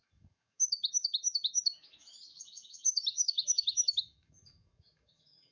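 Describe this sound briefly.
Caged European goldfinch singing.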